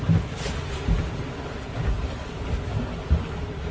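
Twin outboard motors running at trolling speed, with water churning in the wake. Gusts of wind buffet the microphone, giving uneven low thumps.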